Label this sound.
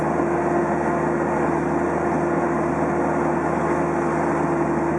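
forklift engine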